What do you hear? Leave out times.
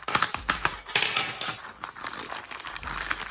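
White plastic mailer bag crinkling and rustling as it is pierced with a key and pulled open by hand, with many sharp clicks and taps.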